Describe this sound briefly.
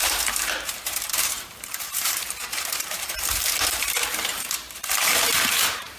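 Cut copper stator windings being worked loose and pulled out by hand.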